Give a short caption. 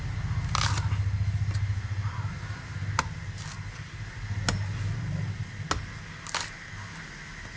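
A machete chopping coconuts: sharp knocks repeated at uneven intervals.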